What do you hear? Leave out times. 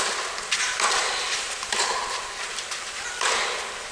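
Tennis balls struck by racquets in a rally on clay: a serve.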